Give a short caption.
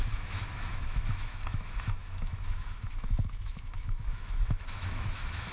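Wind buffeting the microphone in a heavy low rumble as a mountain bike descends a dirt trail at speed, with tyres hissing over loose dirt and frequent small knocks and rattles from the bike over bumps.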